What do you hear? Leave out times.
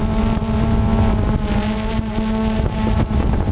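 DJI Phantom 2 quadcopter's motors and propellers whining steadily, picked up by the GoPro mounted on the drone, with wind rumbling on the microphone.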